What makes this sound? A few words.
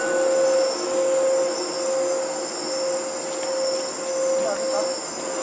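singing bowl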